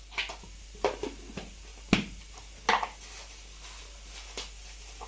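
Hands handling small plastic packets and a plastic storage tub: a string of separate sharp clicks and crinkles, about six in all, the loudest at the start and about two seconds in.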